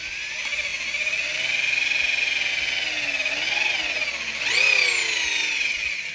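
DeWalt electric drill boring an angled pilot hole into a pressure-treated 4x4, its motor whining and bogging down and picking up again as the bit bites into the wood. It stops just before the end, then starts again with quick bursts of the trigger.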